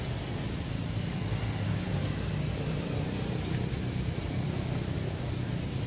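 Steady low rumble of outdoor background noise, with one short high chirp about three seconds in.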